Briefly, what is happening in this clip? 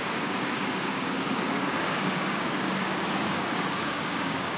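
Steady wash of heavy rain and running floodwater on a street.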